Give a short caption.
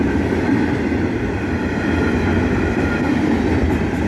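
Freight train hauled by VL-class diesel locomotives running through a station.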